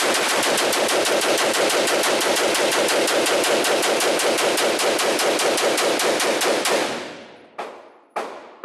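AR-style rifle firing a fast, unbroken string of shots, about seven a second, for about seven seconds, echoing in an indoor range. A few single shots follow near the end.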